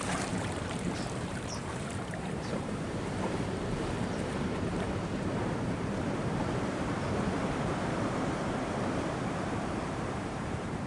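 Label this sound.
sea waves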